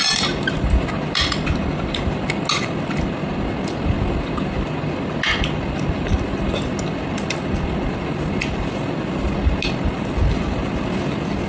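Tableware being handled during a meal: a handful of light, scattered clicks and clinks of chopsticks and spoons against plates, the sharpest about halfway through.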